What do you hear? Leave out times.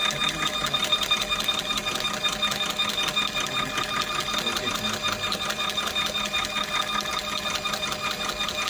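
Zebra ZT410 industrial thermal label printer printing a run of barcode labels: a steady motor whine with fast fine ticking as the labels feed out.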